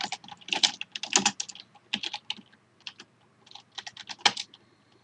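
Typing on a computer keyboard: irregular runs of keystrokes with short pauses between them, and one noticeably louder key strike about four and a half seconds in.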